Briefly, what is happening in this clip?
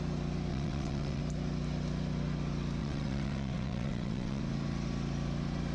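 John Deere lawn tractor's small engine running steadily as it drives along a dirt trail.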